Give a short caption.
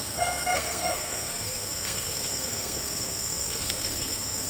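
Chickens clucking in a few short bursts of calls, with soft scrapes and taps of soil being scooped by gloved hands into cement flower pots.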